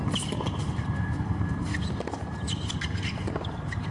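Tennis rally on a hard court: rackets striking the ball and the ball bouncing, with shoes squeaking on the court, over a low wind rumble on the microphones.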